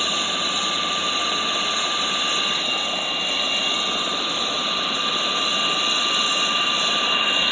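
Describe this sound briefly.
Leonardo (Agusta) AW109SP helicopter's twin Pratt & Whitney PW207C turboshafts running on the ground with the rotors turning: a steady turbine whine with two high tones over rotor and exhaust noise, slowly getting louder.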